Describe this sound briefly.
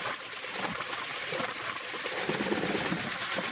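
Kaman K-MAX K-1200 helicopter taking off and flying away: the rapid, rhythmic beat of its twin intermeshing rotors over the steady noise of its turboshaft engine.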